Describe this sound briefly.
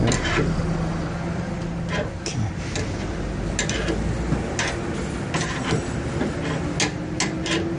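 Irregular metallic clicks and clanks of a scissor jack being worked with a hand tool, over a steady low workshop rumble.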